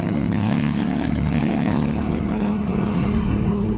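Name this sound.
outboard motor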